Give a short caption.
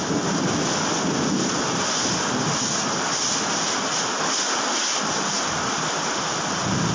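Heavy rain pouring steadily onto pavement.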